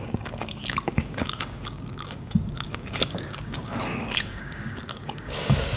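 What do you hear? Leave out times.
Close-miked ASMR eating sounds: a person chewing mouthfuls of biryani rice eaten by hand, with many small wet mouth clicks and smacks and a few louder bites.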